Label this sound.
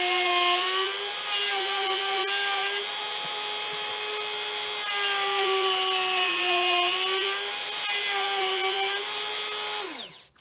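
rotary tool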